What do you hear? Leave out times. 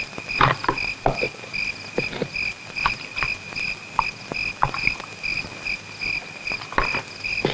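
Crickets chirping in a steady, even pulse, with a few soft knocks scattered through.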